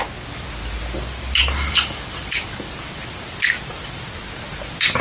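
A handful of faint, short wet mouth clicks and lip smacks, spaced irregularly, as a sip of whisky is worked around the mouth while tasting it.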